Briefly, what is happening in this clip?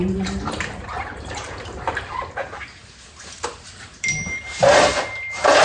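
Water splashing and dripping while fish are cleaned, with scattered clicks and knocks.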